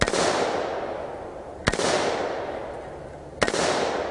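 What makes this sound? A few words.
gunshot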